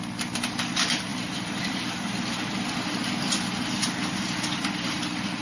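Model railway goods train running: the locomotive's electric motor hums steadily while the wheels tick over the rail joints, with a quick cluster of ticks about half a second in.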